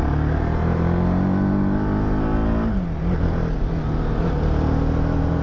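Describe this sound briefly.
Sport motorcycle engine heard on board while riding.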